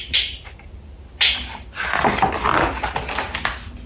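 Picture-book pages being turned by hand: a few short paper rustles near the start and about a second in, then a longer rustling stretch as the page is smoothed open.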